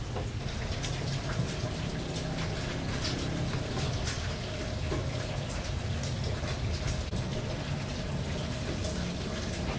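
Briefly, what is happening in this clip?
Water boiling in a steamer under banana-leaf-wrapped fish pepes: a steady hiss with dense light crackling and popping, over a low steady rumble.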